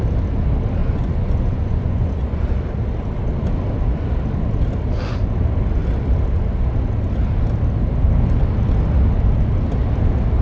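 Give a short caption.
Steady wind noise on the microphone and road noise from a moving bicycle.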